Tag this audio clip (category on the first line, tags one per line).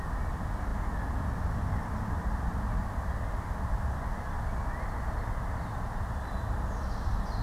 Soundscapes > Nature
soundscape
natural-soundscape